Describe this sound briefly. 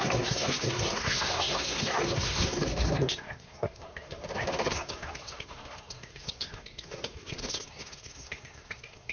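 Fish being cleaned at a kitchen sink: water splashing and dripping as pieces are handled in a container of water, with scattered knocks of a knife and fish on a wooden cutting board.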